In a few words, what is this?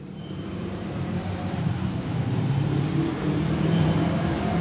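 hiss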